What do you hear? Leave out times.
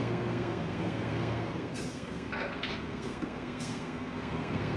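Diesel engine of a Mack front-loader garbage truck revving under hydraulic load as its forks lift a dumpster over the cab to empty it, with sharp knocks and clanks along the way.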